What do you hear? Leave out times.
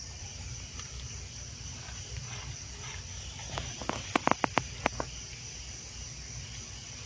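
Steady, fast-pulsing high chirring of insects.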